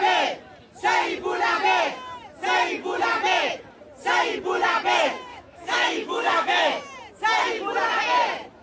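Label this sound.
crowd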